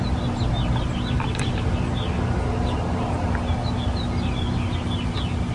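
Small birds chirping repeatedly in the background over a steady low hum, with a single light click about one and a half seconds in.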